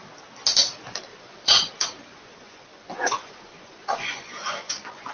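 A few scattered sharp clicks, the loudest a little over a second in, then softer rustling noises near the end.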